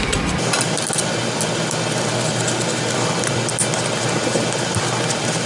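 A few faint, scattered clicks of a hex key working a small bolt as the connector bulkhead's mounting bolts are snugged down. One sharper click comes a little past the middle.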